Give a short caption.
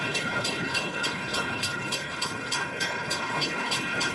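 Side-dump ballast gondola cars rolling slowly past on steel wheels, with a continuous rumble and clicks over the rail, and a steady high squeal throughout.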